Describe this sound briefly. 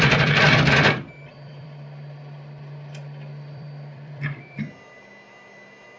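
Malyan M150 3D printer auto-homing, its stepper motors driving the axes to their home positions.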